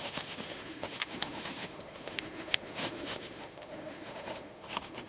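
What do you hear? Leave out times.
Footsteps through snowy undergrowth: dry twigs and branches snapping and crackling in many sharp cracks, with brush scraping against clothing. With little snow on the ground, the branches crack loudly underfoot.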